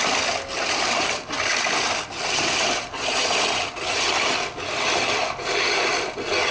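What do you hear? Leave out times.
Rough stone grinding against a lacquer bowl turning on a hand-powered wooden lathe.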